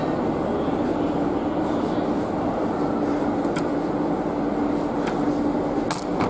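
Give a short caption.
Steady droning hum of a passenger train standing at a station platform.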